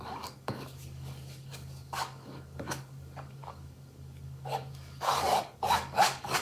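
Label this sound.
spatula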